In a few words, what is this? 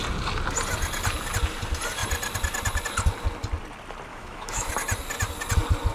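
motorcycle engine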